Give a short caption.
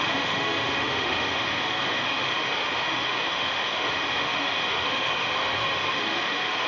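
Pillar drill press running steadily, its electric motor humming while the twist bit cuts into metal and throws off curled chips.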